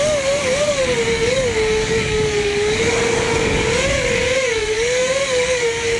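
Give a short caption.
FPV quadcopter's electric motors and propellers whining in flight. The pitch keeps rising and falling with quick throttle changes.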